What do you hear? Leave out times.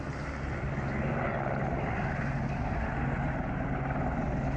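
Firefighting helicopter in flight: a steady rotor and engine noise with a low hum.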